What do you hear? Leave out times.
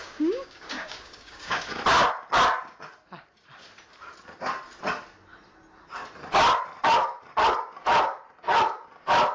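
Dog barking again and again.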